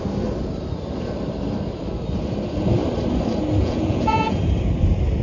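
Jeep Wrangler's engine running under load as it drives off to take up a kinetic rope and tug a stuck hatchback out of the mud, a little louder from about two and a half seconds in. A short high beep sounds once about four seconds in.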